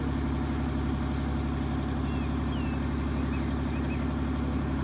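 Heavy dump truck's diesel engine running steadily while the tipper bed is raised to dump its load, with an even, unchanging note.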